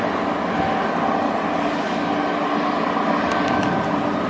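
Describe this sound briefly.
Steady engine drone with a few faint, even hum tones.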